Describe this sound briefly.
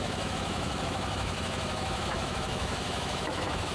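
Belt-driven sawmill machinery running steadily: a constant drone from the saw and its drive.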